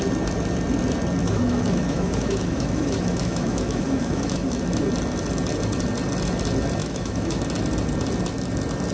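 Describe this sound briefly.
Dual-shield (gas-shielded flux-cored) wire welding arc running a long bead without a break: a steady, dense crackle.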